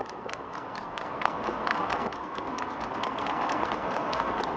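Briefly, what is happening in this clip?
Hooves of two harness horses clattering on tarmac at a fast trot: a rapid, even patter of clip-clops.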